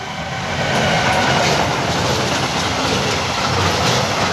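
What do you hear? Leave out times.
Freight train passing close by.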